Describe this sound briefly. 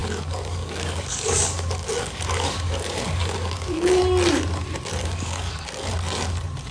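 A metal spoon stirring and scraping in a bowl of thick açaí pulp, with faint scattered clicks against the bowl.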